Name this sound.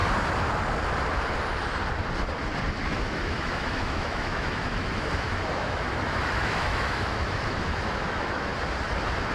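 wind noise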